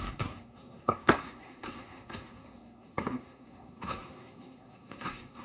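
Chef's knife chopping garlic cloves on a plastic cutting board: about ten sharp, irregularly spaced knocks of the blade against the board, the loudest about a second in.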